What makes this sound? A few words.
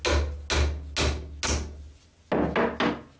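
hammer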